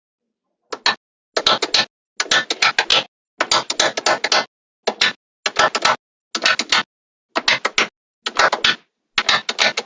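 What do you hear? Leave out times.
Small magnetic balls snapping together as blocks of them are pressed onto a magnetic-ball build: quick clusters of sharp metallic clicks.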